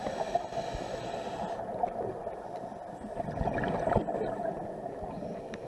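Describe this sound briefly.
Scuba diver breathing through a regulator underwater.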